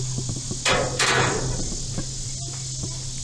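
Insects chirring in a steady high drone, with a brief rustling swoosh about a second in.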